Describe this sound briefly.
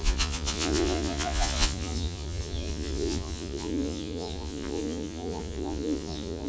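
Domestic pigeons cooing over and over in low, repeated calls.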